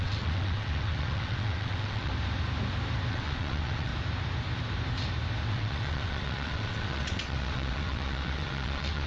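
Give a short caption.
Diesel engine of an SM42 6Dg/B diesel locomotive running steadily under load in the cab, hauling a heavy train at about 20 km/h under cruise control.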